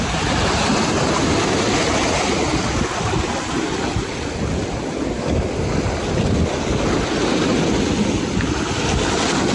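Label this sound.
ocean waves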